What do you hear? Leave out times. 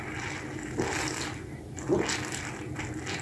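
A person gulping wine straight from the bottle.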